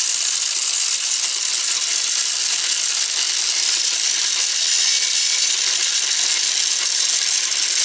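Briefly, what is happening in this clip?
Angle grinder with a cut-off wheel cutting through the steel bolts of a wheel hub assembly, shortening bolts that stick out about a quarter inch too far: a steady, high grinding hiss.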